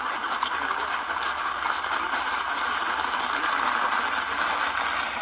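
Steady AM radio static and hiss from a portable Eton radio tuned to 950 kHz AM, its sound narrowed to the radio's band with no clear programme audio.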